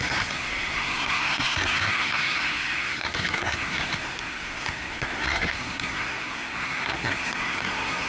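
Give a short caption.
Muffled road-traffic and riding noise heard through an action camera's waterproof housing on a moving bicycle, with a steady rush and frequent small knocks and rattles. Vehicles swell past a few times.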